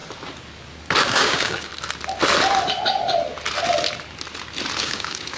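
Clear plastic wrapping of a disposable 3M dust mask crinkling as it is handled, starting about a second in.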